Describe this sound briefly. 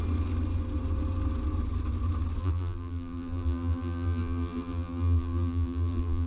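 Subaru Impreza WRX STi Type-RA rally car heard from inside its cabin at full stage pace: the turbocharged flat-four engine revving up and falling back again and again as it is driven through the gears, over a heavy low drivetrain and road rumble. A single sharp knock sounds late on.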